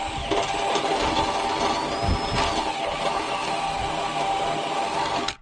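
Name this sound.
power drill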